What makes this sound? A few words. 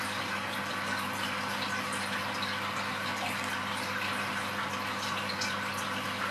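kitten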